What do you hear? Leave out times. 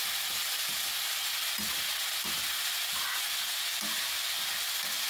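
Shredded potatoes and carrots sizzling steadily in oil in a nonstick frying pan as they are stir-fried, with about half a dozen light knocks of the metal stirring utensil against the pan at irregular intervals.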